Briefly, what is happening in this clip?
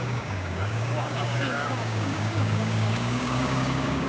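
Ferrari 812's V12 engine running at low speed.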